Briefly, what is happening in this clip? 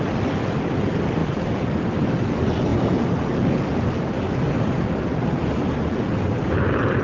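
Steady rushing roar of wind and sea.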